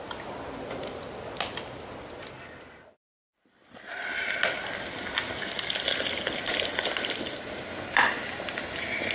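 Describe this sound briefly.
A large pot of water boiling over a wood fire, with a steady hiss and scattered clinks and knocks of a metal skimmer against the pot and an enamel plate.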